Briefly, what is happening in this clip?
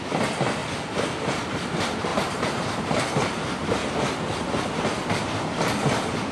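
Freight train container flatcars rolling past, their wheels clicking over the rail joints in a steady clickety-clack.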